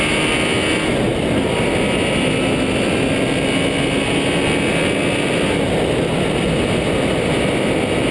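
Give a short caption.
A vehicle driving on a loose gravel track: a steady engine note under a dense rush of tyre and wind noise.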